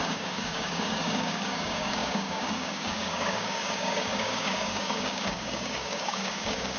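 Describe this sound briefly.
Small motor-driven coffee huller running steadily, a constant mechanical whir with a rushing hiss, as parchment coffee passes through it and the hulled green beans and husk pour from its chute.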